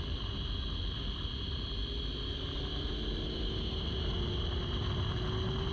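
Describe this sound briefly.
Motorcycle engine at speed on a track lap, heard through heavy wind rush on an onboard microphone. The engine note climbs repeatedly as the rider accelerates out of corners and up through the gears.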